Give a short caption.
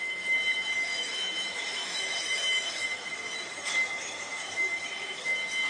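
Flexible-shaft rotary grinder whining at high speed as it grinds and smooths the ports of an aluminium motorcycle cylinder head by hand. The high-pitched whine keeps going, dipping in level now and then and breaking off briefly a few times.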